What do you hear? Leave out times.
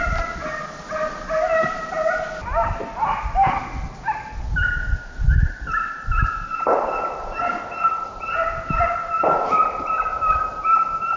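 A pack of deer hounds baying on a deer's trail, several dogs' long drawn-out cries overlapping at different pitches.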